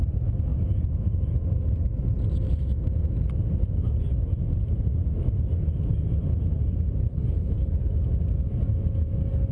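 Cabin noise inside the Shanghai Maglev train travelling at speed: a steady low rumble, with a faint whine that rises slightly in pitch near the end.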